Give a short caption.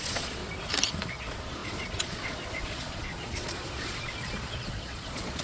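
First, a steady high insect trill with a few short chirps from night bush.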